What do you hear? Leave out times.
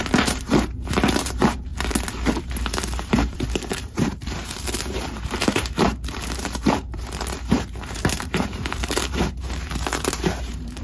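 Thick, chewy white clay slime being stretched, folded and pressed by hand, giving an irregular run of sharp bubble pops and crackles as air pockets burst in it.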